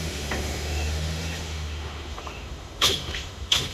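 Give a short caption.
Railway level crossing closing as its barrier arm lowers.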